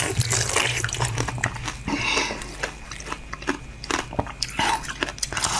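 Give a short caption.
Hard ice bitten and crunched between the teeth close to the microphone.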